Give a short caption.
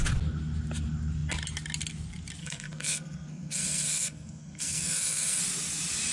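Aerosol spray paint can spraying.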